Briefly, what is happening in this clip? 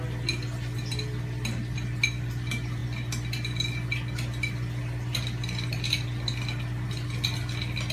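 Steady low hum of aquarium equipment.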